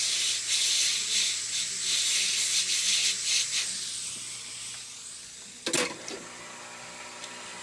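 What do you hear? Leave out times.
Foot-pedal-operated heat gun blowing hot air onto heat-shrink tubing.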